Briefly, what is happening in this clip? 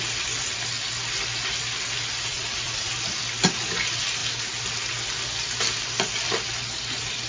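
Pork belly slices sizzling in a frying pan with garlic and shallots, a steady hiss of searing fat. Now and then a spatula clicks and knocks sharply against the pan as the pieces are turned.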